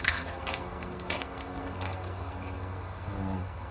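A few light clicks and rustles from paper seed packets being cut open and handled over a seedling tray, over a low steady hum.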